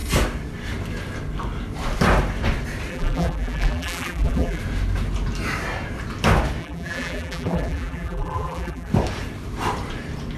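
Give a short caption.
A man breathing hard through a set of push-ups.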